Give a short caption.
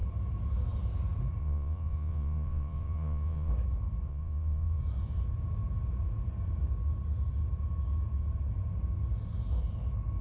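Class 187 electric locomotive under way, heard from inside the driver's cab: a steady low rumble of wheels and running gear on the track.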